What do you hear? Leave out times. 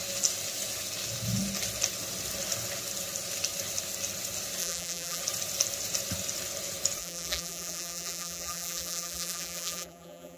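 Chopped vegetables and spices frying in oil in a pressure-cooker pot.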